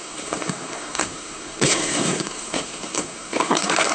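Hands handling trading cards and reaching into a cardboard booster box: a few soft taps, one sharp click about two seconds in, and a run of quick rustles and knocks near the end.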